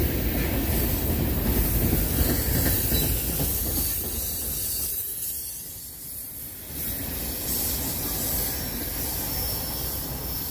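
Freight train's tank cars and covered hoppers rolling past close by, a steady rumble and clatter of steel wheels on the rails. The sound eases about five and a half seconds in, then picks up again.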